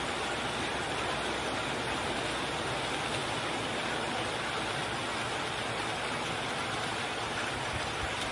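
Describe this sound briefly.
Park fountain's water jets and cascading water wall splashing into the basin.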